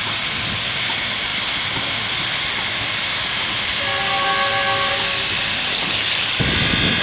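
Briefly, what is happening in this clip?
Chinese QJ-class steam locomotive hissing steadily as it works through the depot.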